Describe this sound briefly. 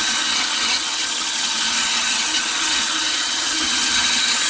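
Cordless drill running steadily at low speed, spinning an 800-grit sanding disc that wet-sands a plastic headlight lens. A steady motor whine with a grinding hiss from the disc on the wet plastic.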